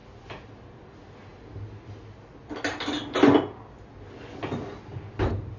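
Kitchen drawer pulled open, ceramic cups clattering and clinking against each other as they are lifted out, loudest about three seconds in, then the drawer pushed shut with a low thump near the end.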